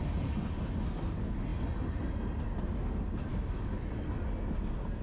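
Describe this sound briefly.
Long freight train of container-laden flatcars rolling past at close range: a steady, loud rumble of steel wheels on rail, with wheels clicking over the rail joints.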